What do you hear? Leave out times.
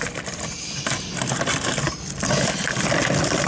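Plastic-packed cone jelly cups tumbling out of a plastic jar and clattering onto a plastic tray.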